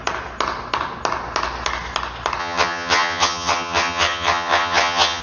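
One person clapping in a slow, steady rhythm, about three claps a second.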